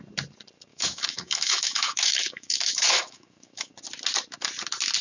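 Plastic wrapper of an Upper Deck hockey card pack crinkling and tearing as it is worked open by hand, in quick irregular crackly bursts, with a soft knock near the start as cards are set down.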